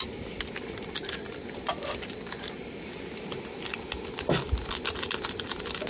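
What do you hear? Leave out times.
Scattered light clicks and knocks of small camp gear being handled.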